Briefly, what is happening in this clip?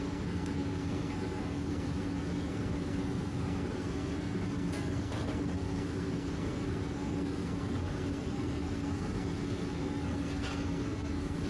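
Steady machine hum of kitchen equipment, such as ventilation or refrigeration, holding one even pitch throughout. A few faint, short clicks are heard over it.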